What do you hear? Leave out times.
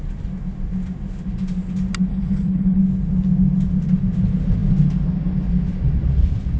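Electric regional passenger train running along the line, heard from inside the carriage.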